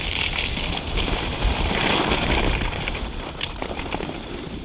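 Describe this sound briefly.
Skis scraping and hissing over packed snow while wind buffets the microphone, as the skier slows toward a stop.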